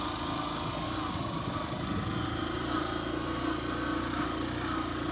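Geared motorcycle's engine running steadily at low speed while the bike is ridden, its pitch wavering slightly.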